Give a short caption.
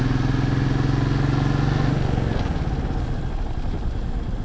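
Royal Enfield Meteor 350's single-cylinder engine running steadily on light throttle.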